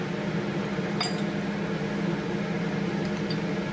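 A steady machine hum, with a single light metallic click about a second in and a couple of faint ticks near the end, from small carburetor parts being handled on a bench.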